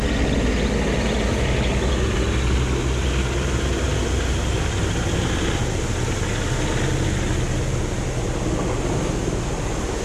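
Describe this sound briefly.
Helicopter passing low overhead.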